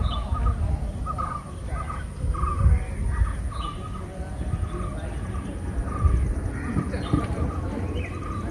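A bird giving short calls over and over, sometimes several a second, over a low rumble.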